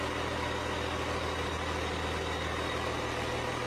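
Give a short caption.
A heavy engine running steadily at idle, an even low hum with a thin steady whine above it.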